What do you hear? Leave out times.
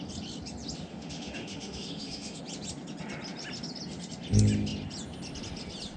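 Background birdsong: many short, overlapping chirps and calls from wild birds throughout.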